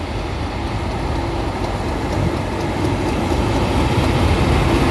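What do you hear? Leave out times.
Class 37 diesel locomotive 37800 running light with no train.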